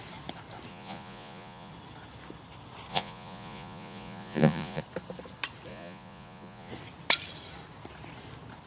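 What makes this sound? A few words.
softball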